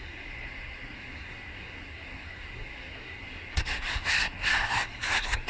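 Steady hum and hiss of spray-booth ventilation running. Almost four seconds in, a sharp knock and then rustling and scraping as a gloved hand handles the camera.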